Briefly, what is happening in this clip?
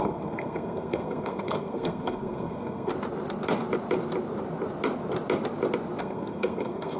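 Irregular light clicks and taps of the plastic parts of an Epson L3110 inkjet printer as they are handled during reassembly, with a few sharper clicks among them.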